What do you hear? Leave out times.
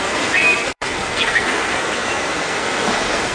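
Steady running-water noise of a stream with a few short bird chirps and quick upward whistles.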